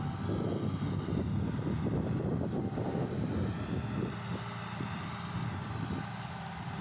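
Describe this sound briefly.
John Deere 3140 tractor's six-cylinder diesel engine running steadily under load while pulling a three-furrow Vogel & Noot plough through the soil.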